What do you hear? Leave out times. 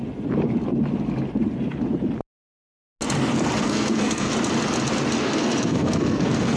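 Steady rumble of a car driving, heard from inside the car, with wind on the microphone.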